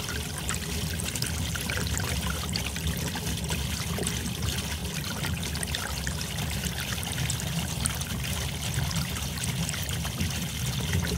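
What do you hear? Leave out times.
Steady trickling, babbling water.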